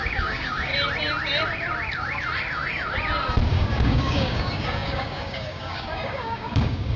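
A car alarm sounding a fast up-and-down wail, about four sweeps a second, which stops about three seconds in. Fireworks shells then burst with sharp bangs, two in quick succession shortly after and one loud one near the end.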